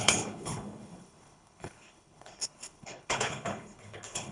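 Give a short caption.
Kitchen utensils and dishes clattering.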